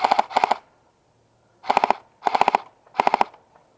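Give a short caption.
Airsoft rifle firing short bursts of automatic fire, each a quick run of rapid clacking shots.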